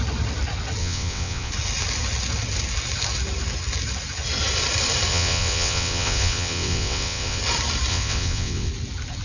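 Meat sizzling on a small tabletop grill, a steady hiss that grows louder about one and a half seconds in, is strongest around the middle and eases slightly near the end.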